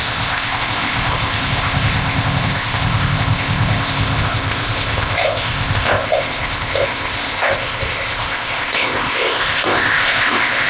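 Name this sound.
frying food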